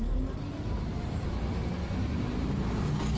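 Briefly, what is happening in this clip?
Scania OmniLink CL94UA articulated city bus heard from inside while driving: the engine and driveline hum rises and falls in pitch as the bus speeds up and slows.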